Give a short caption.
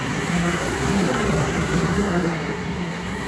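A TTC subway train approaching and running past close by, its wheels rumbling on the rails with a few sharp clacks and a steady low hum. It grows louder as the train draws level and stays loud while the cars go by.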